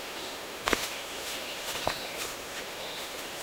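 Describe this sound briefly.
Small birds chirping in short, repeated calls over a steady outdoor background.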